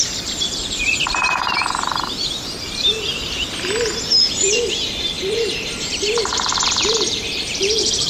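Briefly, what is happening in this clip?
Several small birds singing and chirping over a light outdoor hiss, with high twittering phrases and a few buzzy trills.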